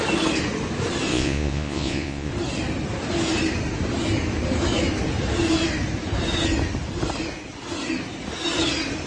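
Double-stack intermodal freight train passing close at speed: a steady heavy rumble of steel wheels on the rails, with repeated clacks about twice a second. Wind buffets the microphone.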